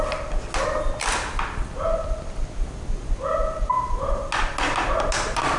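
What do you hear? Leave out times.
Clicks and taps from a DSLR camera being handled on a tripod head as it is switched on and adjusted, a dozen or so sharp clicks scattered throughout.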